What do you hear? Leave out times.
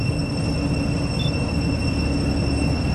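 Steady outdoor background noise.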